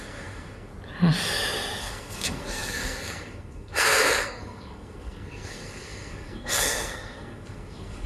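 A man sighing and breathing deeply, four breaths in all. The loudest is a sharp exhale about three and a half seconds in.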